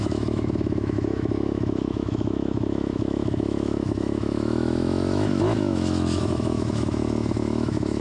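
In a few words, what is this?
motorcycle engine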